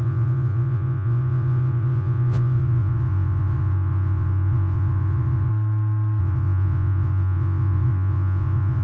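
RC model plane's motor and propeller running steadily in flight, a loud droning hum picked up by the onboard camera. A single sharp click comes a little under two and a half seconds in, and the pitch then drops slightly and holds.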